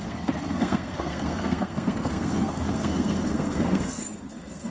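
Narrow-gauge diesel locomotive running as it hauls open passenger cars past, with the wheels rolling on the track. The sound eases about four seconds in as the locomotive moves away, leaving faint high squealing.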